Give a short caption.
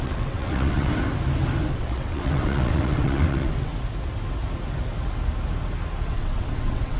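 Bus interior while driving on a wet road in rain.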